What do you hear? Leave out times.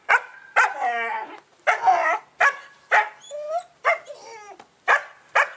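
A 15-week-old puppy barking and yipping over and over in quick high-pitched runs, some calls drawn out into falling whines.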